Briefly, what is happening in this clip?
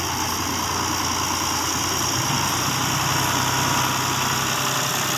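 Fiat 480 tractor's diesel engine running under way.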